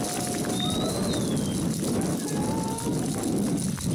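Strong wind buffeting the microphone: a loud, rough, unsteady rumble with uneven low thuds, with a few faint voices calling above it.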